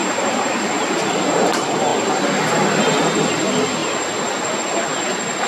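Steady rushing outdoor background noise with a thin high steady tone over it, and a single faint click just under one and a half seconds in.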